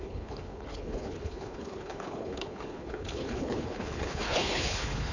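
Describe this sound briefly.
Front of a blocky lava flow advancing.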